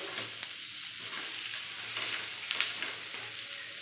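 Bread sandwiches sizzling steadily on a hot tawa (flat griddle), with a metal spatula scraping and clicking against the pan, most sharply a little under three seconds in.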